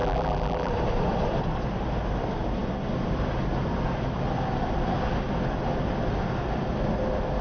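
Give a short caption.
Steady engine and road noise heard inside a semi truck's cab while it cruises at highway speed, about 60 to 68 mph.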